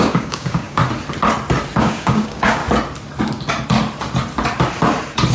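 Mixing utensil knocking against the side of a bowl while a thick ricotta, egg and parmesan filling is stirred, in uneven clacks about two or three a second.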